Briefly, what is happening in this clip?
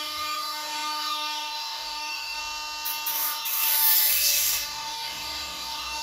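A small handheld cordless power tool's electric motor running with a steady whine.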